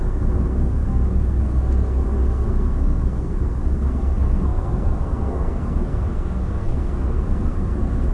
Narkūnai, Lithuania, inside the electric pole
abandoned railway. there was electric power line at it. now some concrete electric poles lay down fallen in the grass. I placed small mics in one of such pole. drizzle rain, distant traffic.
Utenos apskritis, Lietuva, 29 November 2019